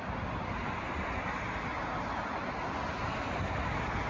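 Steady rumble of city road traffic with wind buffeting the microphone, growing a little louder about three seconds in.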